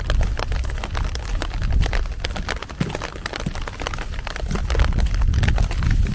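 Rain falling, with many close drop impacts ticking irregularly over a low rumble.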